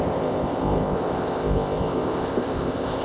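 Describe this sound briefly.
Ocean surf rushing steadily onto the beach, with wind rumbling on the microphone.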